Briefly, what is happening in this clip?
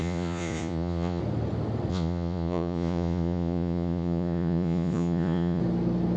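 Running sound of a New Flyer XDE40 Xcelsior hybrid bus heard from inside the cabin, with a few light clicks and rattles.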